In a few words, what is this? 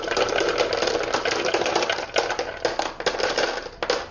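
marble run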